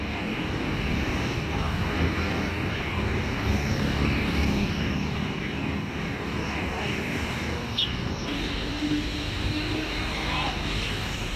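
Street traffic ambience: a steady wash of vehicle noise with a low rumble, and a brief high chirp about seven and a half seconds in.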